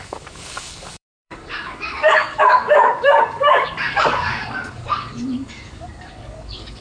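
A newborn puppy crying in a quick run of short, high-pitched yelps, about three a second, tailing off into fainter whimpers.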